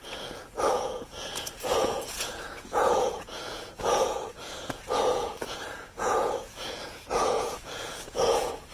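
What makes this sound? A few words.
breathing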